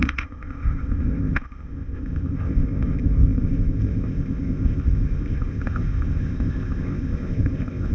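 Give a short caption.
Steady low rumble of wind buffeting and road and traffic noise on a bike-mounted action camera while cycling through city traffic.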